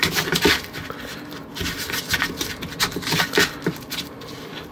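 A small spatula scraping and tapping against a plastic mixing bowl while creaming shortening and brown sugar and breaking up the sugar lumps: faint, irregular scrapes and clicks, a few louder taps.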